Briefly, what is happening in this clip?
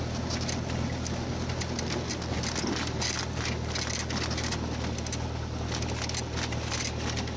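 The Cessna 172M's four-cylinder Lycoming engine and propeller, heard from inside the cabin, running at low taxi power as the plane rolls across grass: a steady low drone with a rapid irregular crackle over it.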